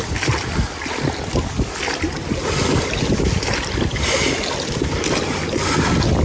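A boat on a river: water slapping and knocking irregularly against the hull, with wind rumbling on the microphone, louder near the end.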